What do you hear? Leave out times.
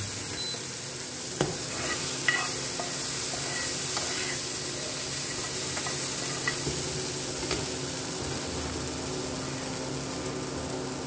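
Sweet corn kernels, green capsicum and tomato sizzling in a nonstick frying pan while a plastic spoon stirs them, with irregular scrapes and taps of the spoon against the pan.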